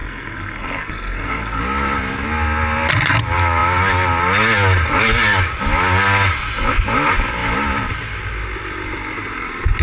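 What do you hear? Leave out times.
Dirt bike engine running on a wooded trail ride.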